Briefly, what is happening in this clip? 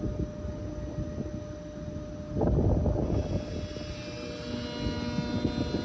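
ICE 3 (class 406) high-speed train at a platform.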